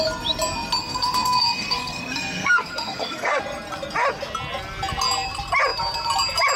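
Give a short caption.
A large flock of sheep, with scattered bleats rising above a continual clanking and ringing of many bells.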